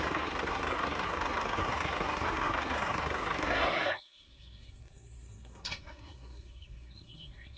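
A miniature model tractor's small motor running with a steady whine, cutting off abruptly about four seconds in. Faint bird chirps follow.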